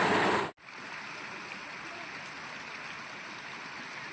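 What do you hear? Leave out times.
Small mountain creek rushing and gurgling over rocks, a steady watery noise.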